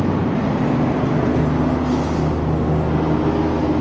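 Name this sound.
truck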